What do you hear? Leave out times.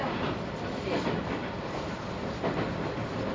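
Cabin of a JR East 719 series electric train running at speed: a steady rumble of wheels on rail with repeated clicks of the wheels over rail joints.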